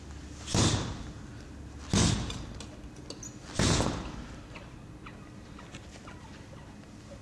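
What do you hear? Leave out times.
Gloved punches, lead hooks, landing on a leather heavy bag.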